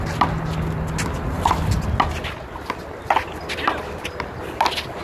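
One-wall handball rally: a small rubber ball smacked by hand and bouncing off the concrete wall and court, about eight sharp smacks coming in pairs roughly half a second apart.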